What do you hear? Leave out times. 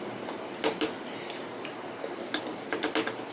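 Scattered light clicks and taps of small objects being handled.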